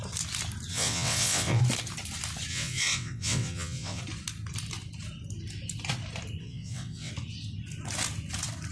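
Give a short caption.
Freshly caught small fish being handled in a plastic colander: scattered wet slaps, taps and rustles, with a couple of louder knocks.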